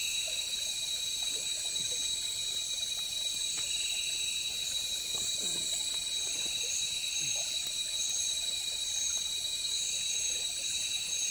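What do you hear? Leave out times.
Night chorus of forest insects: several high, steady trills at different pitches.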